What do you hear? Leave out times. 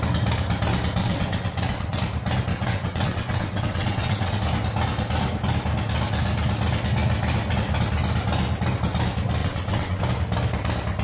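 Big Dog custom chopper's V-twin motorcycle engine idling steadily through its chrome exhaust pipes, a deep, even rumble.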